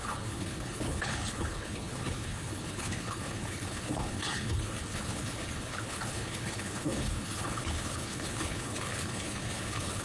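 Spiced rice frying in a steel pot on a gas burner, a steady sizzle, with several sharp clinks of a metal ladle against the saucepan and a glass cup as broth is ladled out. Near the end a cup of hot broth goes into the rice pot with a louder hiss.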